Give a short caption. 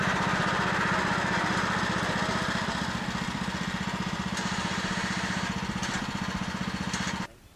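Pascal Métal portable bandsaw sawmill running steadily.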